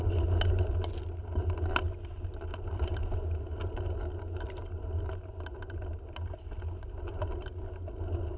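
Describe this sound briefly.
Gusty wind buffeting the microphone aboard a Tiwal 3 inflatable sailing dinghy, with water rushing along the hull.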